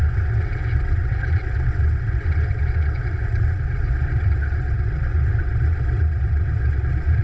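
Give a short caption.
Evinrude E-TEC G2 150 HO outboard, a direct-injection two-stroke V6, running steadily under way with no clear change in engine speed.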